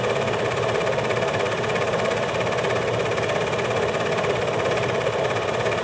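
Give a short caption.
Film projector running steadily: an even motor and film-transport whir with no changes, the sound of an 8mm home movie being played back.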